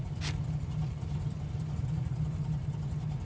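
Steady low drone of a car running, heard from inside the cabin, with a brief short noise about half a second in.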